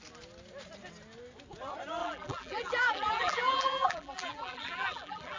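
Several people shouting and calling out across an open field, building to one loud, drawn-out call a little past halfway.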